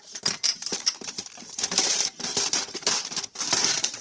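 Loud rustling, crackling and quick knocks of handling close to a phone's microphone while things are rummaged through in a search.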